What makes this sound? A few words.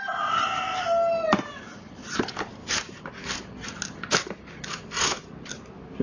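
rooster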